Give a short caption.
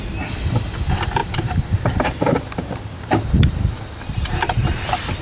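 Hand ratchet clicking in short, irregular runs as a Cummins 6.7 diesel is turned over slowly by hand toward top dead center.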